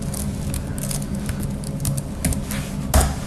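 Computer keyboard being typed on: a few scattered keystrokes entering a password, then one louder click a little over two and a half seconds in.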